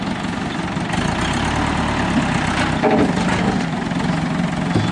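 Ford pickup truck's engine running steadily, with a brief louder surge about three seconds in.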